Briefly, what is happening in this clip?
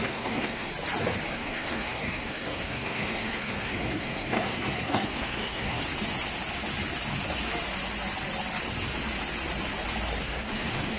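Shallow water in a fish tank rushing and splashing steadily, with scattered small splashes from wading and from fish moving in the water.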